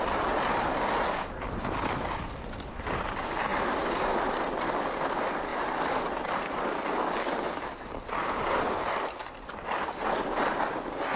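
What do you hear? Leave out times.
Skis (HEAD WorldCup Rebels i.Speed) running and scraping over groomed piste snow on a fast descent. The noise is loud and steady for most of the run and drops away briefly several times, as the skis change edge between turns.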